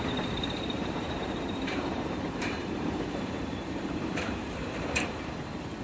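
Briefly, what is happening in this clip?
A long train rolling past on the main line and drawing away.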